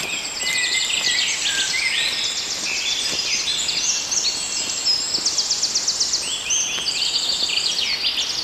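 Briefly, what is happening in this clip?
Several songbirds singing at once, overlapping high trills and warbling phrases.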